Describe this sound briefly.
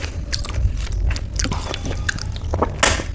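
Close-miked eating by hand: chewing and mouth clicks over mouthfuls of mashed boiled rice with potato and ghee, many short sharp clicks throughout. Fingers scrape the food together across a steel plate between bites.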